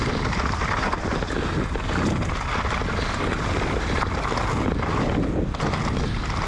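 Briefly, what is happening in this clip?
Wind buffeting the microphone over the steady rumble of a mountain bike's tyres on a rocky downhill trail, with frequent knocks and rattles from the bike as it hits rocks.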